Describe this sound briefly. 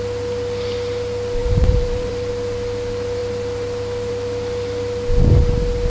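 A steady, unwavering tone just under 500 Hz over a low electrical hum, the kind of interference whine picked up by a recording setup.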